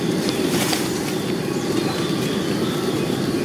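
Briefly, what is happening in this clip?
Outdoor background noise: a steady low rumble.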